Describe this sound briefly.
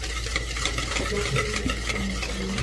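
Wire whisk beating melted butter and sugar in a bowl: a continuous fast scraping and clicking of the wires against the bowl.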